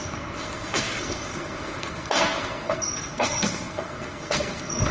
berlin, bürknerstraße: in front of radio aporee - begrünungsaktion / planting action
19.04.2009 13:00 sonntag mittag, baumscheibenbepflanzung / suday noon, planting action around tree